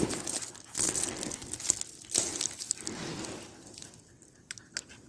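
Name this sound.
snake skin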